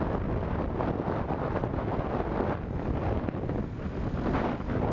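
Wind buffeting the microphone on a moving Honda Super Cub, with the small single-cylinder four-stroke engine, freshly rebuilt, running underneath at cruising speed.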